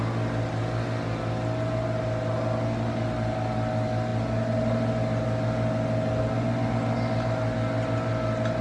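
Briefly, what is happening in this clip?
A steady low mechanical drone from a running motor, with a fainter steady hum above it, unchanged throughout.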